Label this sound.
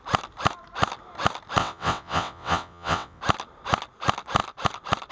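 airsoft rifle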